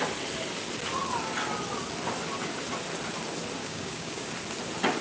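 Kitchen knife chopping pork on a wooden cutting board: a few light knocks and one sharper one near the end, over a steady hiss with faint distant voices.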